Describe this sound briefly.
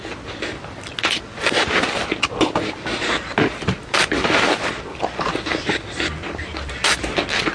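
Close-up chewing and crunching of rice cakes topped with banana slices: irregular, quiet crisp crunches scattered throughout.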